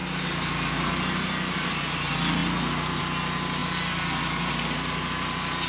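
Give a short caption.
Lucas Mill swing-blade sawmill's engine running under load as the circular blade cuts through a log.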